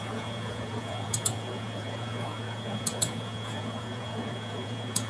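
Three quick double-clicks of a computer mouse, about two seconds apart, over a faint steady low hum.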